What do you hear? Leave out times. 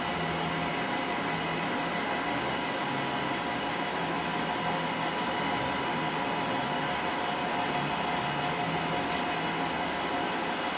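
A few knocks and clanks of metal tooling being handled.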